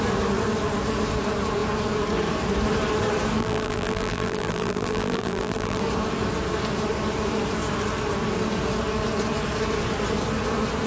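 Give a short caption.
Honey bees buzzing at a busy hive entrance: a steady hum of many wings, with a few brief louder moments. The bees are foraging heavily for pollen.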